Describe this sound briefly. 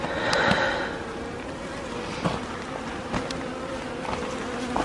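Honeybees buzzing steadily around a frame lifted from a nuc box.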